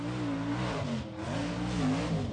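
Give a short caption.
Mud-racing pickup truck's engine revving hard as it drives through a mud pit.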